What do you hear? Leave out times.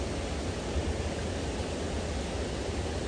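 Steady rush of water pouring over rocks close by, an even noise with no breaks or changes.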